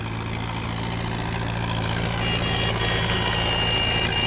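Farm tractor engines running as a slow convoy passes, with a steady low hum that grows louder as the vehicles approach. A thin, steady high-pitched whine joins in about halfway through.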